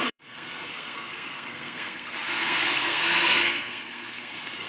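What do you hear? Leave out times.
Drain-cleaning machine running steadily as its spiral auger cable turns in the waste pipe.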